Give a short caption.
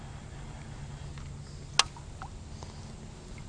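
Sharp clicks from handling a baitcasting rod and reel.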